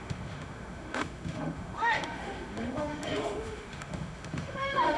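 Young players and coaches shouting and calling out across a football pitch, with voices growing louder and busier near the end. A single sharp thump comes about a second in.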